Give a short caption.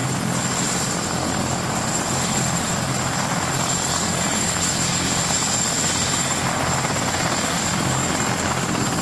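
Helicopter hovering overhead.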